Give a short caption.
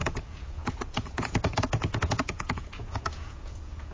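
Typing on a computer keyboard in bursts of rapid keystrokes, with a low steady hum underneath.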